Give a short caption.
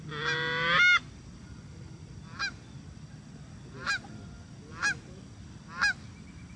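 Goose honks.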